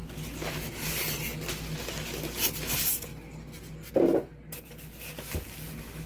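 Styrofoam packing pieces rubbing and scraping against each other as the foam lid is lifted off a speaker box, with one brief, loud rub about four seconds in, over a steady low hum.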